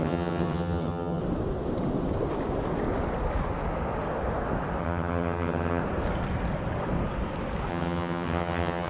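Ocean surf breaking and washing up over the sand close by: a steady rush of white water.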